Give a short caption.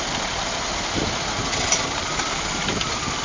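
Caterpillar wheel loader's diesel engine running while its tipped bucket pours sand down an inclined screen, with a steady hiss of the falling sand.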